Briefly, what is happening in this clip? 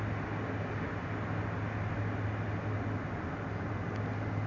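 Steady running noise heard from inside the carriage of a Sydney Trains S set double-deck electric train, with a steady low hum under an even rumble.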